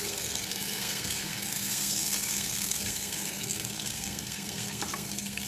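Chicken roulades sizzling steadily in foaming butter in a frying pan while tongs turn them.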